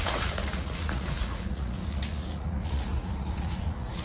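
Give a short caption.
Loose potting soil and fibrous roots rustling and crumbling as hands pull apart a bonsai root ball, with soft patters of soil dropping onto a sack, over a steady low rumble.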